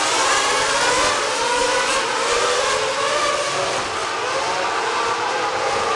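Several Formula One cars' V8 engines pulling away from the grid for the formation lap. Their overlapping pitches rise and fall as each car accelerates and changes gear.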